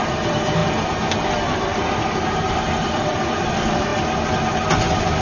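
Steady low rumble of a running engine, with a few light clicks.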